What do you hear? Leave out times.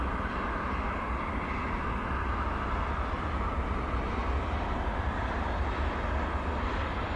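Regional passenger train running on a curved electrified line.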